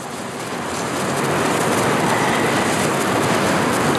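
Steady hiss of rainfall that fades in over the first two seconds and then holds, a storm sound.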